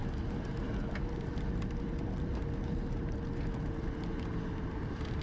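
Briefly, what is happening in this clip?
Steady road and engine noise inside a car's cabin.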